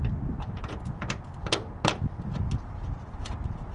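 Gloved hands pushing and working a metal bracket on a car's plastic radiator support: a string of irregular sharp clicks and knocks, the loudest two just under two seconds in, over a low rumble of handling.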